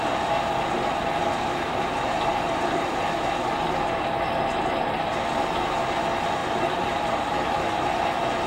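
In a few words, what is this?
lathe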